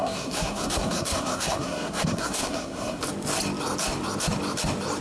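Chef's knife chopping carrot sticks into fine dice on a wooden chopping board: a steady run of blade strikes, about three a second.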